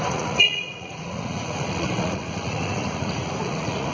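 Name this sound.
car horn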